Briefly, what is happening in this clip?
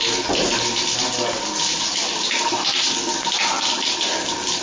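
Shower water running steadily from a wall-mounted shower mixer and splashing onto the tiled floor, a constant hiss with a thin steady tone under it.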